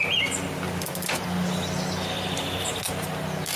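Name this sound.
bird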